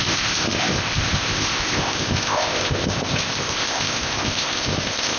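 Heavy rain pouring down on a flooded street, a steady dense hiss.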